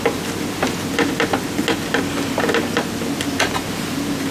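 Light, irregular clicks from a small Phillips screwdriver working the screws that hold a replacement laptop screen in its lid. The clicks stop about three and a half seconds in, over a faint steady hum.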